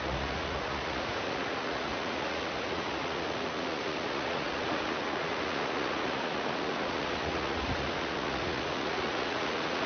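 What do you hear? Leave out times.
Steady rush of a white-water mountain river, the young Rhone, tumbling through its rocky gorge.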